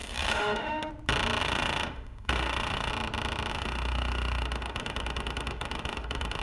Poznan, Jerzyce district, office - door solo #2
door to the bathroom in my office has the right notes in its hinges. couldn't resist myself to this crisp instrument and ripped a solo quickly